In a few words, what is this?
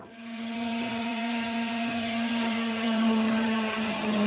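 power sander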